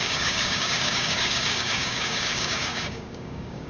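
Hand sanding: a cast resin binocular housing half rubbed back and forth on a sheet of sandpaper laid flat on the bench, a steady scraping that stops about three seconds in. The part is being flattened, its raised high spots taking the most abrasion.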